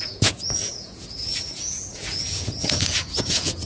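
A small bird chirping over and over, faint short high chirps about twice a second, with a couple of sharp clicks, one about half a second in and one near three seconds.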